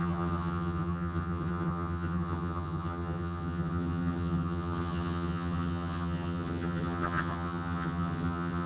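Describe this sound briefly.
Electric scooter ridden on wet asphalt.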